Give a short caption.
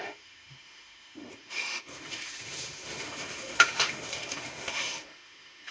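Kitchen handling sounds.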